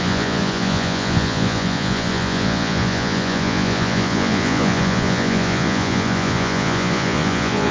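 Fast-flowing muddy floodwater rushing steadily over rocks and spilling down a small drop in an eroded dirt bank.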